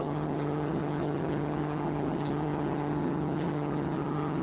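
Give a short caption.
Interior of a MAN articulated trolleybus: the electric drive and onboard equipment humming with several steady held tones over a constant bed of road and cabin noise.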